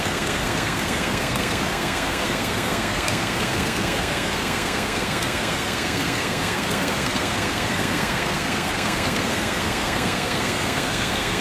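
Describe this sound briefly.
Steady rain falling.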